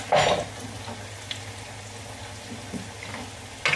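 Barbecue sauce and water bubbling in a hot frying pan of kielbasa, coming up to the boil. A loud knock shortly after the start and a couple of light taps near the end, from a utensil on the pan.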